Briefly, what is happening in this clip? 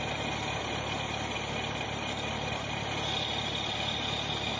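Metal lathe running steadily.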